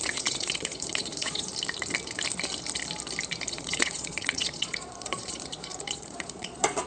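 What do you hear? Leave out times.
Panch phoron (five-spice seeds) sizzling and crackling as they hit hot oil in a wok, tempering the oil.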